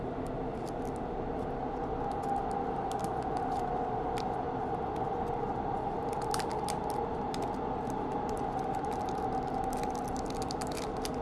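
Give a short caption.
Shin Bundang Line subway train running steadily, heard from inside the carriage as a loud, even rumble with a low hum. Light clicks and rustles come from a plastic lollipop toy capsule and its wrapper being handled and opened.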